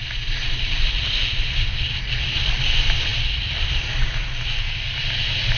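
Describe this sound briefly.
Wind buffeting a GoPro HERO4's microphone while riding downhill on snow, heard as a low flickering rumble.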